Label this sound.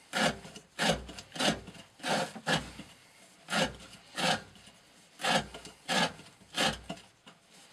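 knife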